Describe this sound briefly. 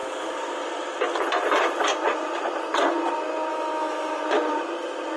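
JCB 3DX backhoe loader's diesel engine running steadily, sounding thin with no low end, while its bucket digs a trench in stony soil with sharp knocks and scrapes.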